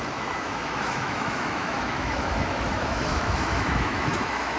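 City street ambience: a steady hum of traffic, with a low rumble that grows louder about two seconds in.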